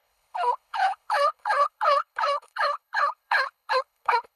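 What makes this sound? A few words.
game call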